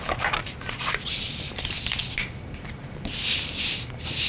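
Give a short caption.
Cut cardstock pieces being peeled off an adhesive cutting mat and pried loose with a spatula tool: small crackles, scrapes and paper rustling.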